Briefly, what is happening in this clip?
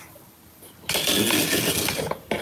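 Handling noise from a phone being picked up and moved: rubbing and scraping against the microphone.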